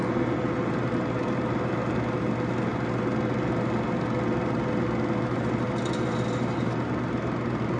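BerkeyKeystone Dual-8 movie projector (model 1550Z) running steadily, its motor, fan and film-advance mechanism humming as film is threaded through the machine. A few faint ticks come about five and a half seconds in.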